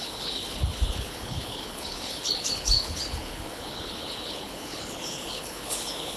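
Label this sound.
songbird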